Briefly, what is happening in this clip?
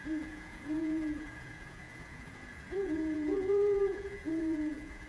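Owls hooting: a run of short hoots at two pitches, a lower and a higher voice alternating and sometimes overlapping.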